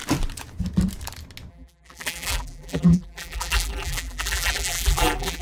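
Foil wrapper of a 2021 Topps Inception baseball card pack crinkling and tearing as it is ripped open by hand, in two spells of crackling with a short break about one and a half seconds in.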